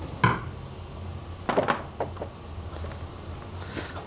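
Light knocks and clatter of a metal candy press, rubber mold and metal tray as maple sugar candies are pressed out of the mold: one sharper knock about half a second in, then a cluster of smaller knocks around two seconds.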